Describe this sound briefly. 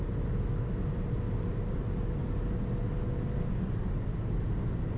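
Cabin noise of a 2014 Opel Astra J GTC with its 1.6-litre turbocharged four-cylinder at around 200 km/h: a steady, loud roar of wind and road noise with the engine running underneath.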